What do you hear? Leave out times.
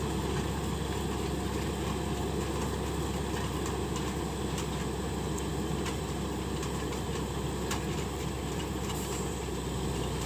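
Truck-mounted borewell drilling rig running steadily at full power, its engine and air compressor making a loud, continuous drone.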